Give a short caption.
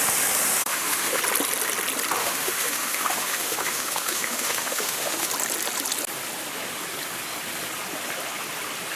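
Shallow rocky stream running over stones.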